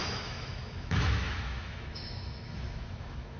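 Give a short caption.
A basketball bounces on a hardwood gym floor.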